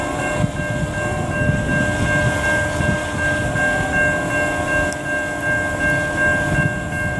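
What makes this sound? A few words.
train horn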